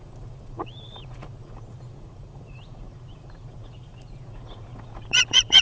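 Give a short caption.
Ospreys calling at the nest.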